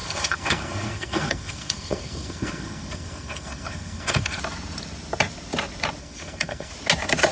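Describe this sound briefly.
Hands handling plastic dash trim panels in a pickup's cab: scattered sharp plastic clicks and knocks.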